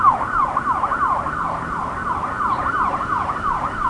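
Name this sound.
siren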